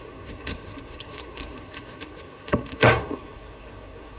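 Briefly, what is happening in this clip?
Kitchen knife cutting cucumber and carrot into sticks on a cutting board.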